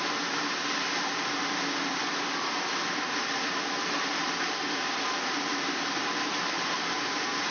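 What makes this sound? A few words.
noise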